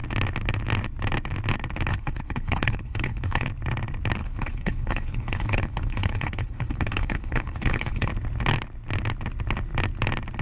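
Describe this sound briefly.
Road noise from travelling over a rough gravel dirt road: a steady low rumble with wind on the microphone, and frequent small knocks and crackles as the mount jolts over stones.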